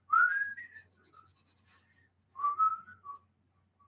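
A man whistling softly to himself: a faint short note, then two short rising phrases about a second and two and a half seconds in, with a few faint notes between and after.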